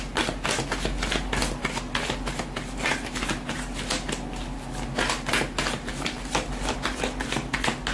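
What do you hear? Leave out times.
A deck of tarot cards being shuffled by hand: a quick, irregular run of light card slaps and flicks, with a faint steady low hum underneath.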